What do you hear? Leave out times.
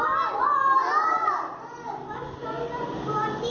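A young child's voice speaking in short, high-pitched phrases.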